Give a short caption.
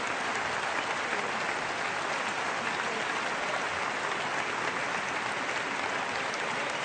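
A crowd applauding.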